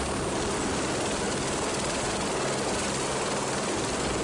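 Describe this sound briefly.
Tour helicopter running: a steady, unbroken drone of rotor and engine noise.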